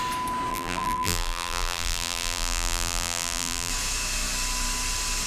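Jeep Wrangler's key chime sounds as a steady beep, then about a second and a half in the engine cranks, catches and runs. A harsh grinding noise runs over the idle, the fault the owner later traced to the starter, and the chime carries on faintly underneath.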